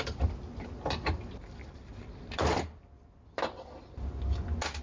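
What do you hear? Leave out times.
Light metallic clicks and clinks as the cam lever, pinch bolt and brake cam are worked off a motorcycle rear drum brake panel and set down on a sheet-metal bench.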